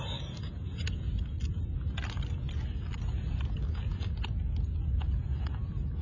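Low steady rumble with scattered light clicks and scrapes of a live crab being held in the hands and its claws tied up.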